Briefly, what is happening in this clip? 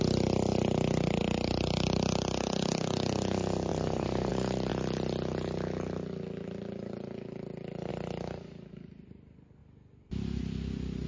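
Single-cylinder 196cc air-cooled diesel engine on a go-kart, idling steadily.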